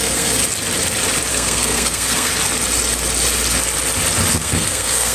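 Yogurt-marinated chicken sizzling and bubbling in the water it has released, in a covered frying pan: a steady hiss with fine crackles over a low hum.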